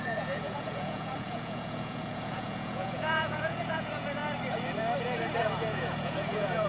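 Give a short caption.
Sonalika GT20 compact tractor's diesel engine running steadily while it pulls a heavy load of hay, with several men shouting and calling out over it.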